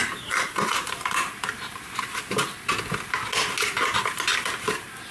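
Clear plastic box sheet being handled and folded along its pre-scored creases: irregular crackles and sharp clicks.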